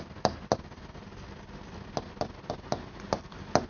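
Chalk tapping against a blackboard during handwriting: a string of about ten short sharp clicks, with a pause of about a second and a half after the first three.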